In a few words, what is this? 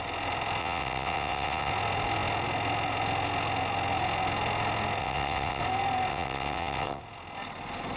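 tractor engine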